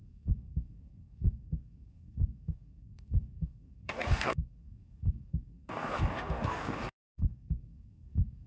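A heartbeat: a low double thump repeating about once a second, steady throughout. Three bursts of hiss are laid over it, the longest a little past the middle, and the sound drops out for a moment just before the last burst.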